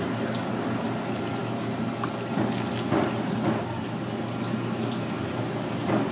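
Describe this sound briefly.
Tap water running steadily into a sink while a fish is gutted and rinsed.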